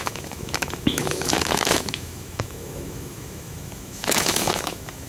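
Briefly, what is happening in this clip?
Plastic packaging of a boxer-brief multipack crinkling in bursts as it is handled and turned over.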